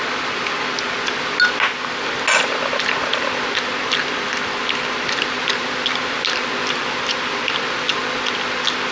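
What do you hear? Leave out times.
Java macaque smacking her lips while chewing.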